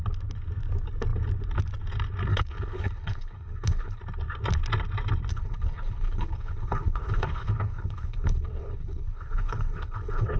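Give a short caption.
Wind buffeting the microphone of a camera mounted at the masthead of a small sailing dinghy: a steady low rumble with frequent short knocks and rattles.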